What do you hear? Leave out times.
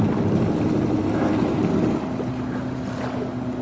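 Yamaha Wave Blaster jet ski's two-stroke engine running steadily across the water.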